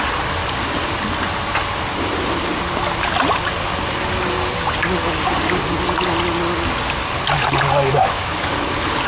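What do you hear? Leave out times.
Steady wash of flowing creek water.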